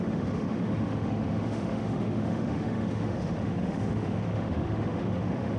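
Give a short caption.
Hegner Multimax-18 variable-speed scroll saw running steadily without cutting.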